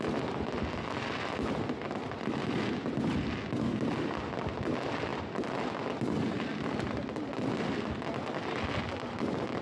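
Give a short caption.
Fireworks display.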